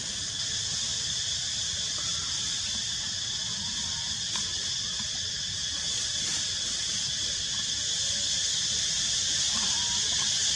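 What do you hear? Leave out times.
Steady, high-pitched drone of an insect chorus in several constant bands.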